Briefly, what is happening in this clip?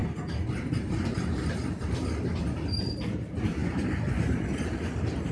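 A freight train of Indian Railways BTPN petroleum tank wagons rolling past close by: a steady rumble of steel wheels on the rails, broken by repeated clacks and knocks as the wagons' bogies go over the track.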